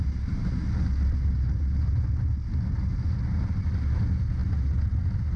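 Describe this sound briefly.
Honda CB500X's parallel-twin engine running at a steady cruise, under heavy wind rush on the camera microphone.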